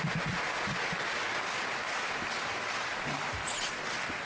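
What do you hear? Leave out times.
Arena crowd applauding after a point.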